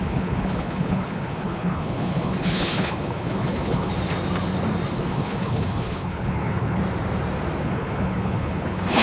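Compressed air hissing from a train, a short burst about two and a half seconds in and a longer, louder one near the end, over a steady low hum.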